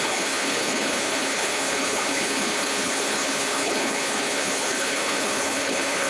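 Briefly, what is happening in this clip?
Bosch Aquatak 125 1500-watt electric pressure washer running steadily with a constant hum, its jet hissing as it rinses car shampoo off a car's body.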